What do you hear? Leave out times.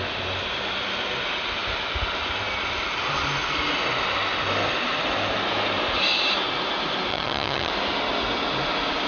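Radio-controlled model tipper trucks driving on a sand track, making a steady mechanical running noise with a high whine.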